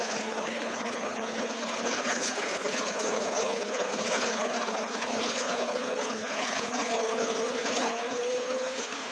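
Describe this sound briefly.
A field of open-wheel race cars running at speed, many engine notes overlapping and rising and falling in pitch as they accelerate and pass.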